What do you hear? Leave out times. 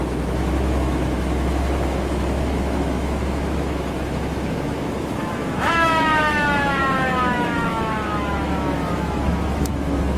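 Six-cylinder engine of a 1943 Ford M8 Greyhound armoured car running as the vehicle moves off.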